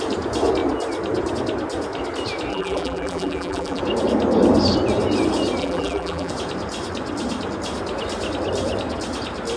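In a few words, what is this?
bird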